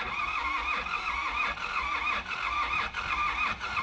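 Truck's starter motor cranking the engine over without it catching, the whine wavering up and down in an even rhythm. The engine has just blown up, and the owner reckons it is finished.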